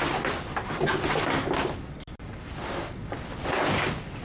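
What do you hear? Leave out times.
Plastic sheeting crinkling and rustling as it is handled and spread out, in irregular bursts.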